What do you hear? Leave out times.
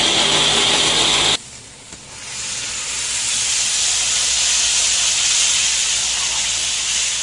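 Masala paste sizzling in hot oil in an iron kadhai, stirred with a metal spoon that scrapes and clicks against the pan.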